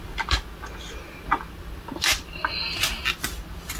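A few soft, scattered taps and clicks of fingers on the paper pages of a picture book, over faint room hum.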